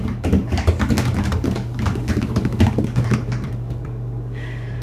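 Baby goats' hooves clicking and tapping on a tile floor in a quick, irregular patter, thinning out about four seconds in.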